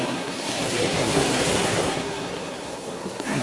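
A penguin braying: two long, raspy calls, the second starting near the end.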